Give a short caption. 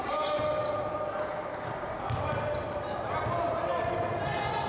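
Basketball practice in a gym hall: a basketball dribbling and bouncing on the hardwood court, under continuous overlapping voices of players and coaches calling out.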